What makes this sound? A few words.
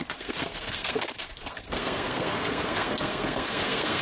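knocking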